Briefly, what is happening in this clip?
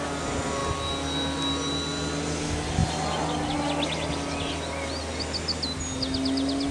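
RC model plane's motor and propeller humming in flight, the pitch rising and falling again and again.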